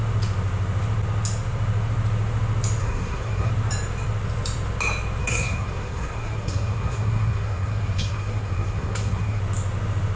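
A metal spoon clinking and scraping against a metal cooking pot as someone eats from it: about a dozen light, irregular clinks, the two sharpest about four and a half seconds in. A steady low hum runs underneath.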